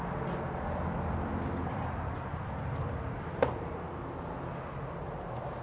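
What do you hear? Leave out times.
Steady outdoor background noise with a low hum.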